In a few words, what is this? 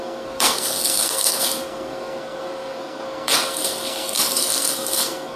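welding arc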